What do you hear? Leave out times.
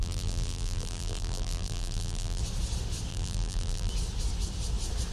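Steady, high-pitched insect chorus with a fast pulsing texture over a low rumble.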